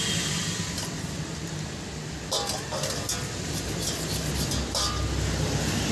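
A motorcycle cylinder head being washed in a steel basin of petrol: liquid sloshing and scrubbing, with three sharp clinks of metal against the basin in the middle part. A steady low hum runs beneath.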